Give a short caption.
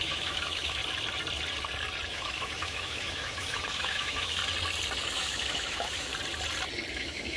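Hot cooking oil sizzling steadily in wide frying pans, with a few small pops.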